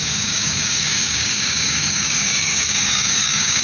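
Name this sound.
toy motor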